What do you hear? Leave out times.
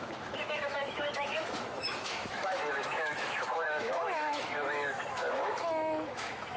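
Several people talking over one another, with no single voice standing out, mixed with scattered handling clicks and knocks.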